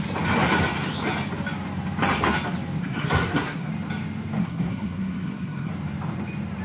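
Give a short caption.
Liugong 922D crawler excavator's diesel engine running steadily under load while digging, with repeated short bursts of scraping and rattling from the bucket cutting and dumping soil.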